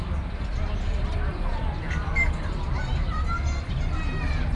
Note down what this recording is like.
Sitting in the park, Birdsong.Sunny afternoon, Please turn up the volume a little, Binaural recordings, Sony PCM D100 + Soundman OKM II